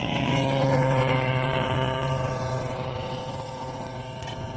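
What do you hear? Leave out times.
The small two-stroke gas engine of a 1/5-scale Rovan Losi 5ive-T clone RC truck running at high revs.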